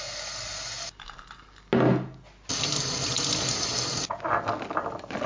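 Kitchen mixer tap running into a glass carafe to dilute red cordial; the water stops, there is one loud thump about one and a half seconds in, then the tap runs again over a stainless steel sink as something is rinsed under it, with quieter splashing near the end.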